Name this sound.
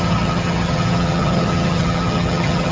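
fuel pump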